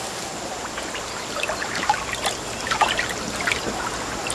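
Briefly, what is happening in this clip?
River water splashing and trickling around people wading, faint.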